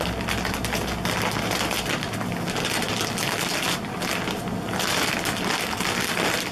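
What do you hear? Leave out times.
Thin plastic bag being torn open and crinkled by hand, an irregular run of crackling and rustling as a foam pillow is pulled out of it.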